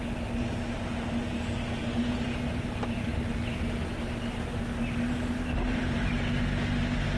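Vehicle engine idling with a steady low hum, and a brief thump about five and a half seconds in.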